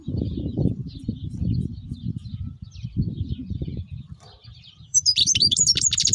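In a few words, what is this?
goldfinch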